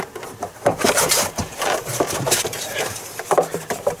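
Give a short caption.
Hard plastic intake duct and engine cover being worked into place by hand: irregular knocks, taps and scraping rubs of plastic against plastic and metal as it is lined up over its mounting posts.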